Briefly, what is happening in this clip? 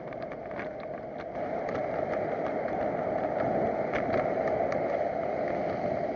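Steady rushing wind and road noise from a bicycle riding through city streets, picked up by a GoPro action camera inside its housing, with many small clicks and rattles.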